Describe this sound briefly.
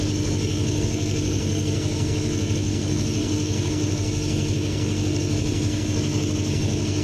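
Motorboat engine running steadily at a constant cruising speed, a loud even drone that does not change.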